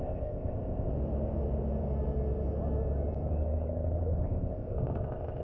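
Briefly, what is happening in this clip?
Muffled, indistinct voices over a steady low rumble of street traffic, with the microphone close to the wearer's clothing.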